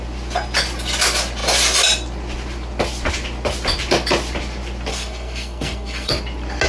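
Serving utensil clinking and scraping against a steel cooking pot as spaghetti is lifted out onto a plate. The clinks are irregular, with a few sharper ones near the end.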